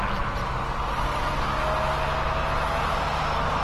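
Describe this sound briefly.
Heavy diesel trucks passing at highway speed, with a steady engine drone under broad tyre noise.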